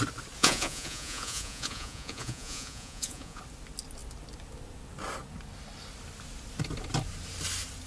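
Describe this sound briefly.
A person chewing and crunching cheese fries, with scattered small clicks of mouth and food.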